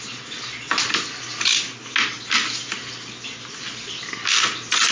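Socket ratchet clicking in short bursts, about eight strokes with a cluster near the end, as the front brake caliper's mounting bolts are loosened.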